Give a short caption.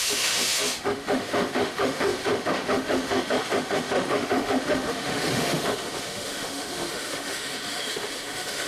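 Narrow-gauge steam tram locomotive hissing loudly with escaping steam.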